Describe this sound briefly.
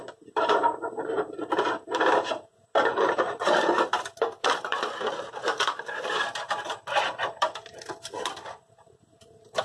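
Sheet-steel shell of an old folded-seam muffler being pried and peeled open, in irregular bursts of metal scraping and clanking.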